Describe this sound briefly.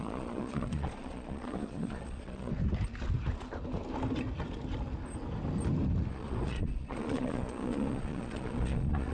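Mountain bike descending a dirt singletrack: tyres rolling over dirt and roots, with the bike rattling and knocking over the bumps.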